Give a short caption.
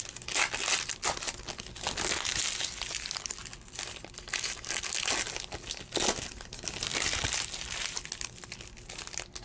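Foil wrappers of Panini NBA Hoops basketball card packs crinkling and tearing as they are ripped open by hand, in an irregular run of crackles and short rips.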